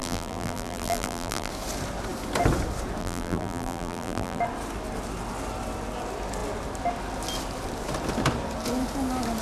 Nova Gorica, Slovenija, Kulandija - Hvala, Nasvidenje, Dober Dan